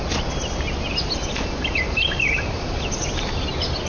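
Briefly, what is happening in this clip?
Scattered short bird chirps over a faint, steady background rumble of forest ambience.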